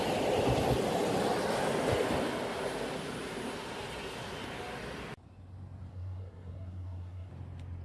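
PKP Intercity passenger coaches rolling past on the rails, loud at first and then fading as the end of the train draws away. About five seconds in, the sound cuts off abruptly, leaving a quieter low steady hum.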